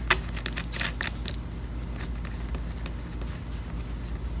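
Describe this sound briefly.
Small metal clicks and ticks of a nut being threaded by hand onto the negative terminal post of a 12-volt lawn and garden battery, with a cable terminal on the post.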